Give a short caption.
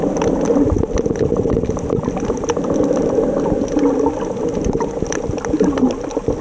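Underwater noise picked up by a submerged camera.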